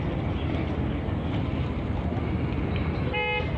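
One short horn toot on a single steady note, about three seconds in, over a steady low outdoor rumble.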